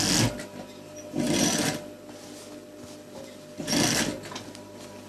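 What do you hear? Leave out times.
Industrial sewing machine stitching in three short bursts.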